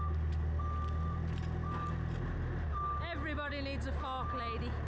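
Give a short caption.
Diesel engines of a tractor and a yellow loader running, the engine note rising and falling several times.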